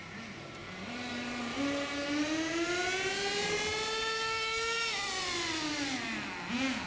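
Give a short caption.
RC car engine, most likely the 1/10 HSP truck's nitro engine: a few short throttle blips.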